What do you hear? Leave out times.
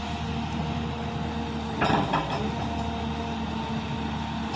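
A LiuGong 939E excavator's Cummins diesel engine running steadily while the hydraulics work the boom, arm and bucket.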